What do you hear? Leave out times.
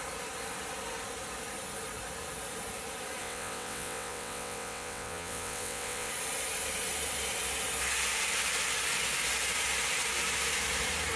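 Merchant Navy class steam locomotive 35018 departing.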